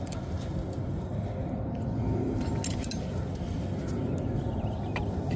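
Two sharp clicks close together about two and a half seconds in, with a few fainter ticks, as the plastic vapor canister purge valve is handled and fitted to its bracket, over steady low background noise.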